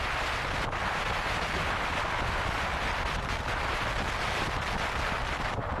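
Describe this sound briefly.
Steady wind rush buffeting the microphone over the rumble of a car driving on the road.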